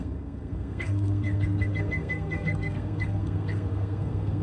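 Built-in microwave oven door shutting with a sharp clack, then a run of short, high keypad beeps as the 5-minute timer is set, and the microwave starting up with a steady low hum about a second in.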